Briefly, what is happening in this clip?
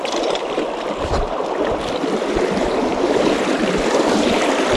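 River water flowing steadily.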